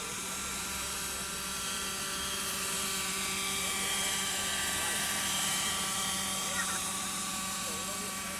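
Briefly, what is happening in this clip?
Radio-controlled model helicopter flying: its glow engine and rotors give a steady whine made of many evenly spaced pitches.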